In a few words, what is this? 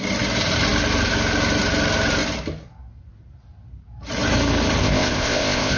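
sewing machine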